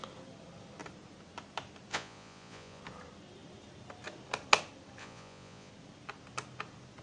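Scattered light clicks and taps of plastic on a laptop's underside as the RAM access cover is fitted back and its screw is turned in with a small screwdriver. The sharpest tap comes about four and a half seconds in.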